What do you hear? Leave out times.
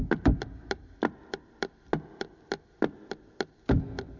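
Flamenco footwork: a dancer's heeled shoes striking a wooden stage floor with no accompaniment.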